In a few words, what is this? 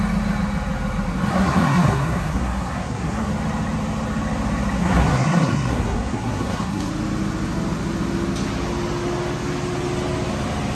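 car engine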